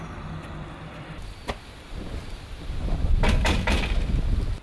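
A quick run of knocks on a metal security screen door, about three and a half seconds in, over a low rumble that cuts off suddenly near the end.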